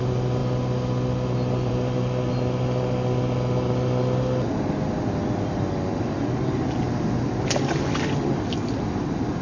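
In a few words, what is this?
engine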